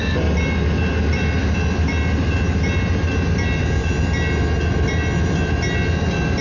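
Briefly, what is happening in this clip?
Freight train passing.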